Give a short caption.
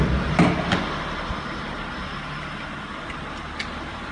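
2003 Honda Pilot's 3.5-litre V6 idling steadily.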